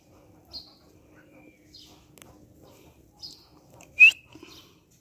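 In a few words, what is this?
bird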